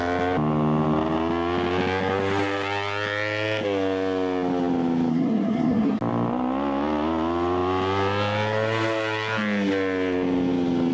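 Kawasaki Ninja 250 parallel-twin engine driving a buggy in fourth gear, its pitch sliding slowly down and then jumping back up several times as the throttle changes. A brief cut breaks the sound about six seconds in.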